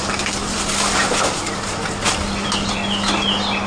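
Footsteps crunching and snapping on leaf litter and debris, with a few short bird chirps about three seconds in, over a faint steady low hum.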